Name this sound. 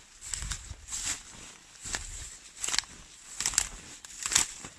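footsteps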